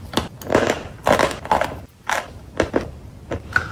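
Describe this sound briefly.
Close-up crunching of wet white chalk being bitten and chewed.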